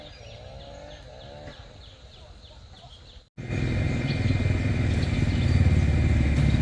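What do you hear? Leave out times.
Outdoor farm sounds.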